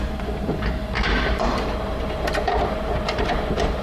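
A spool of 3D-printer filament and its loose end being handled: a few light clicks and scrapes, the loudest about a second in, over a faint steady hum.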